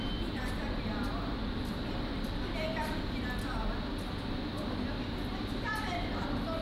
塘岐村, Beigan Township - In the street
In the street, Small village